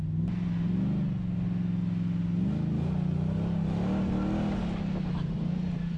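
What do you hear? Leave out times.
Toyota LandCruiser 100 Series 4WD engine running while driving a track, its pitch rising and falling with the revs and gear changes, over tyre and wind noise.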